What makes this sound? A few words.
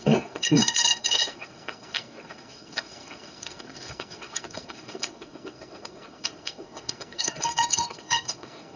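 cutlery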